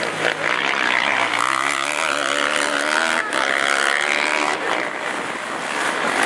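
Racing quad (ATV) engines revving hard, several at once, their pitch rising and falling with the throttle as they climb the hill.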